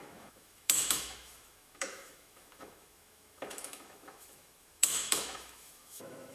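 Sharp metallic clicks and clanks, roughly one a second and some in quick pairs, as a wrench is worked on the Porsche 911's front torsion-bar height-adjustment screw to set the ride height. A steady low hum comes in near the end.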